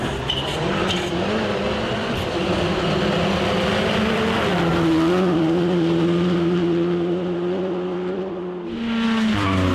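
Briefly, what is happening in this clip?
Rally cars driven flat out, one after another: engines revving high and climbing in pitch through gear changes, with spells of tyre noise.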